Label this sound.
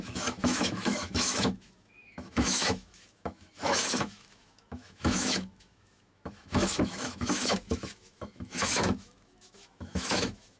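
hand plane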